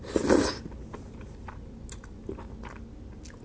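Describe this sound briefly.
A person eating creamy pasta.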